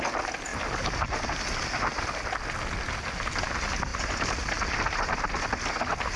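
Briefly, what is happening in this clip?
Wind buffeting the microphone over the steady rushing and rattle of a mountain bike riding down a dirt trail.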